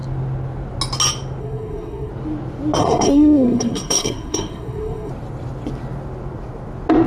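Metal spoon clinking against a white ceramic bowl while stirring, a few separate sharp clinks, with one sharp knock near the end the loudest.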